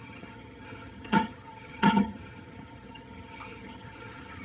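Two short knocks about 0.7 s apart as softened butter is scraped off a plate with a silicone spatula into an Instant Pot's stainless-steel inner pot, over a faint steady low hum.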